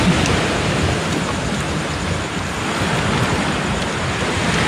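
Steady rushing wash of sea surf, mixed with wind, with a faint click about half a second in.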